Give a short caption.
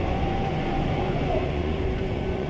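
Mercedes-Benz O345 city bus with a ZF 4HP-500 automatic gearbox pulling away.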